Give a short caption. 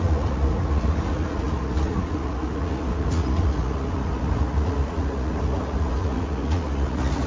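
Cab noise of a Ford delivery van driving at road speed.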